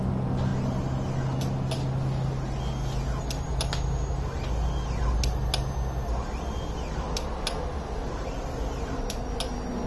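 Complex Scan D1000 motorised turntable spinning its 1 m glass disc near top speed under a 19-litre water bottle: a low, steady drive hum that stops about six seconds in, with scattered light clicks.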